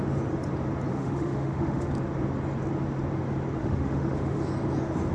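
Steady road and engine noise inside a moving car's cabin: a constant low drone under a wash of tyre noise.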